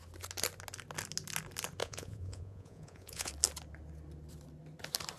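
Scissors cutting into thin plastic packaging and hands crinkling and tearing it open: an irregular run of sharp clicks and crackles, with one louder snap about three seconds in.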